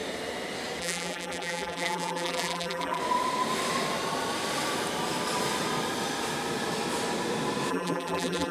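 London Underground District line train pulling out of an underground station platform. Its running noise grows louder, and a motor whine rises in pitch over the first half as the train picks up speed.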